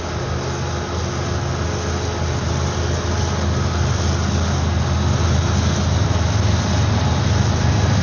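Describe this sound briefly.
Two GE ES44DC diesel locomotives leading a freight train, their V12 engines running with a low steady hum and the train's rumble growing steadily louder as it approaches.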